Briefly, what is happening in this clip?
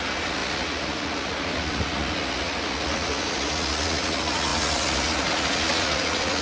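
Diesel engine of a truck-mounted crane running steadily.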